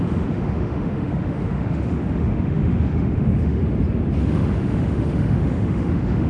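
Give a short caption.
Steady low rumble of sea waves at the shore, with a few faint, short high chirps scattered through it.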